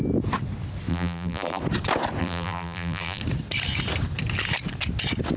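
A shot timer's start beep, then a pistol drawn and fired: two shots about half a second apart, followed by quieter clicks and clatter during the magazine change.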